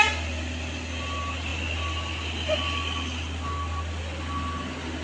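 A heavy cargo truck's diesel engine rumbling steadily as it passes slowly, with a warning beeper sounding a short tone about once a second. Two brief sharp sounds come right at the start.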